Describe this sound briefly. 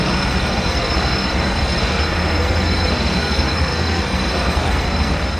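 C-130 Hercules's four Allison T56 turboprop engines running steadily on the ground, propellers turning.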